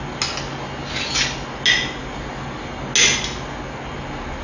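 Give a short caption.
Metal spoons clinking and scraping against a ceramic plate as a slice of cheesecake is worked onto it. There are about five separate clinks.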